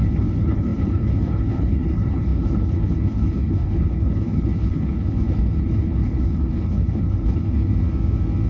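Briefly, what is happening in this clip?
Boeing 737-800's CFM56-7B turbofans running at high thrust, heard inside the cabin: a loud, steady rumble with several held tones over it, the fan 'buzzsaw' from the blade tips turning faster than sound.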